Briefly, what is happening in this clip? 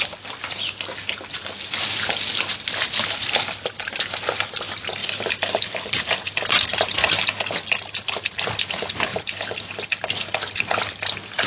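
Two puppies eating from a dish: a steady run of many small quick chewing clicks.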